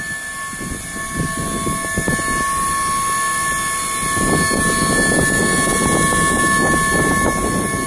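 Electric hydraulic pump motor of a semi-electric walkie pallet stacker running, a steady whine over a rough low rumble that gets louder about four seconds in.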